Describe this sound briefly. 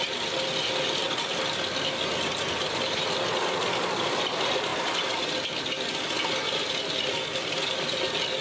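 Excavator-mounted RODO RD7 hydraulic drum cutter milling asphalt: a loud, steady grinding rattle over the Volvo excavator's running engine and hydraulics, with a steady hum.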